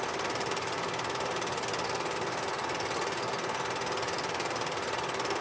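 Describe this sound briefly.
Super 8 film projector running during the film transfer: a steady mechanical whir and clatter from the film-advance mechanism.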